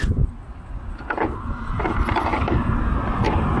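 Road traffic noise, a steady rumble that swells as vehicles pass, with a few light clicks and knocks from handling the wooden birdhouse.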